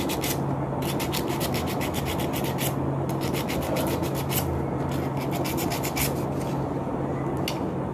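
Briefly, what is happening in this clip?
Sandpaper rubbed quickly back and forth over a relay's contacts to scour off built-up dirt.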